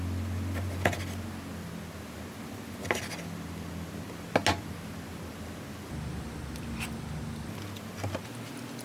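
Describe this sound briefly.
Eggs being beaten with a utensil in a stainless steel bowl.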